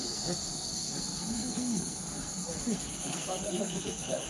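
Insects chirring in a steady, high-pitched chorus, with a second, lower pulsing trill joining about three seconds in.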